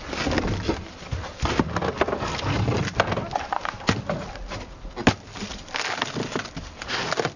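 Rotten, waterlogged plywood and stringer wood in a boat hull being broken out, cracking and splintering under repeated hits and prying, with sharp knocks all through.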